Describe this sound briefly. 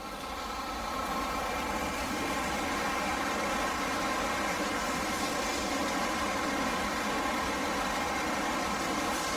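A Tokaido Shinkansen train running past and into the tunnel.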